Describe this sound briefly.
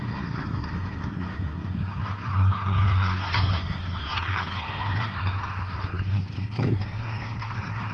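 Battery-powered toy steam locomotive running on a plastic track loop, a steady whir.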